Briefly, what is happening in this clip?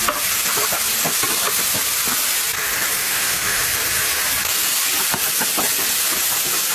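Oil sizzling steadily in a nonstick frying pan as garlic and meat are stir-fried, with a wooden spatula scraping and clicking against the pan throughout.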